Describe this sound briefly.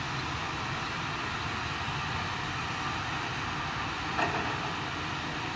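Shantui DH17C2 crawler bulldozers' diesel engines running steadily under load as they push mud and dirt.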